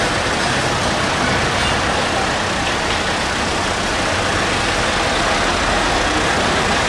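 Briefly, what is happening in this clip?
Steady street traffic noise, with motor vehicle engines running on the street.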